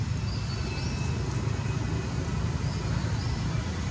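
Steady low outdoor rumble, like distant traffic or wind on the microphone, with a few faint high whistles about half a second in and again near three seconds.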